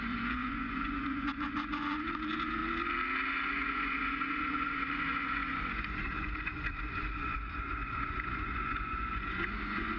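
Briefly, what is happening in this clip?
Ski-Doo MXZ X 850 E-TEC two-stroke twin snowmobile engine running under way, its pitch rising and falling several times as the rider works the throttle.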